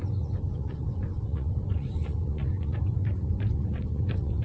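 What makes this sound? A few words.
deer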